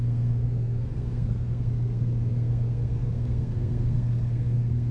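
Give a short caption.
Cabin drone of a Cessna 402's two piston engines and propellers, heard from the cockpit in flight on approach. It is a steady low hum that waxes and wanes slightly.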